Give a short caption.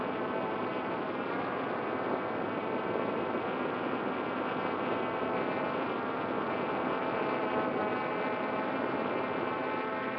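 Multirotor drone's electric motors and propellers buzzing steadily, heard from the camera mounted on the drone itself. Its several pitches drift together.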